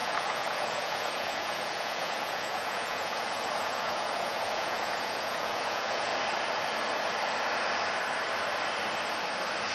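A vehicle engine running steadily, an even mechanical noise without breaks.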